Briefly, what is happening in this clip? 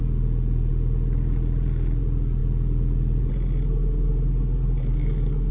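Steady low rumble of an idling car engine.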